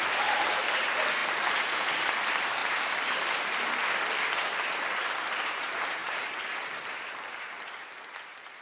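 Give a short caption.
Audience applauding in a church.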